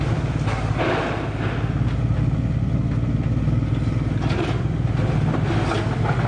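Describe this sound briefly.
SANY mini excavator's diesel engine running steadily under load while its bucket works a brick wall.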